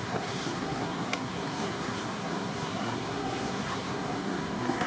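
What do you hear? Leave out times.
Chopped onions and green chillies sizzling in hot oil in a large aluminium pot, with a long metal ladle stirring and now and then clinking and scraping against the pot, over a steady low roar.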